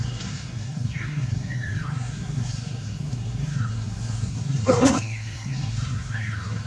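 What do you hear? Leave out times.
Steady low buzzing hum, like a flying insect.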